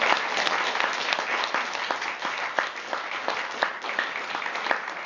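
Audience applauding: many hands clapping together, dense at first and thinning out, with single claps standing out toward the end.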